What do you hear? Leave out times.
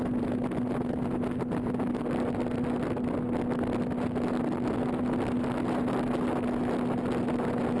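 Electric motor and propeller of a Parkzone Radian Pro motor glider running in flight as a steady hum over a rush of wind.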